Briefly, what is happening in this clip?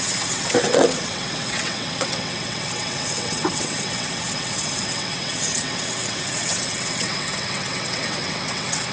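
A small fishing boat's engine and net hauler running steadily while a gillnet is hauled in, with a steady hiss, a low hum and a high-pitched tone throughout.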